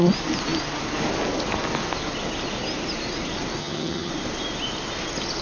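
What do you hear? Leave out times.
A flying insect buzzing close past the microphone in three short passes, each with a low steady hum. Birds sing high, warbled phrases in the background.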